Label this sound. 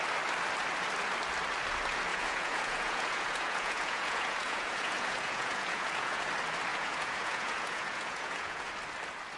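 audience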